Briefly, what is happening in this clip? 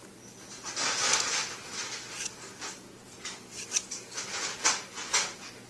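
Skookum Bushtool knife blade scraping and shaving a dry goldenrod gall.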